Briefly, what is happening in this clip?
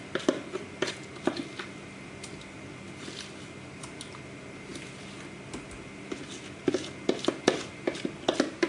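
Wet squelching and slapping of hands rubbing a thick spice-and-yogurt marinade into a raw leg of mutton in a steel platter, in bursts of quick squishes with pauses between.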